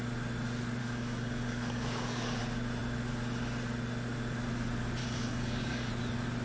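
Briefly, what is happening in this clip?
Steady low hum that does not change, with a few faint short noises over it.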